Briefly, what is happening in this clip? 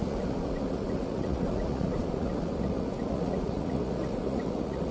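Steady rumble inside a car's cabin on a wet road: engine and tyre noise with rain on the car.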